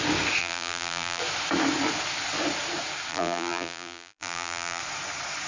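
Unnakkaya, plantain fritters fried golden brown, sizzling steadily in hot oil in a frying pan, with two light taps of a metal slotted spoon against the pan as they are lifted out. The sizzle drops out for a moment about three and a half seconds in.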